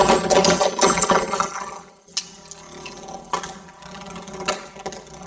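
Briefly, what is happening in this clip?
Two plastic Beyblade Burst spinning tops clashing and rattling against each other and the walls of a plastic stadium.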